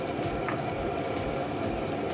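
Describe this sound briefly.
Wooden spatula stirring beef pieces in thick gravy in a nonstick wok: a steady wash of stirring and cooking noise with small knocks of the spatula against the pan.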